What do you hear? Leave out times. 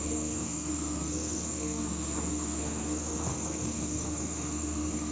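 Caterpillar 320C excavator's diesel engine running steadily, heard at close range.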